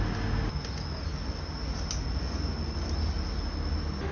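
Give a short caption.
A screwdriver turning in the carbon brush cap of an old Hitachi electric drill, with a few faint clicks, over a steady low rumble.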